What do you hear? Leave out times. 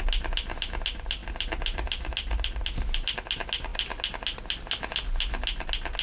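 Rapid, even ticking.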